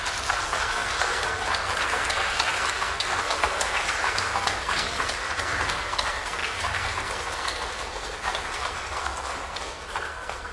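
Audience applauding, a dense steady clapping that starts suddenly and eases off a little toward the end.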